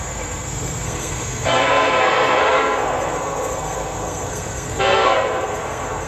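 Freight locomotive horn sounding for a grade crossing: one long blast about one and a half seconds in, then a short blast about four and a half seconds in, over a steady low rumble.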